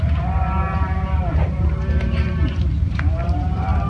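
Cattle in the yard bawling: three long, drawn-out moos, one after another.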